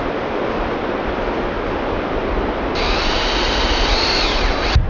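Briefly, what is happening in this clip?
Cordless drill boring a tap hole into a sugar maple trunk.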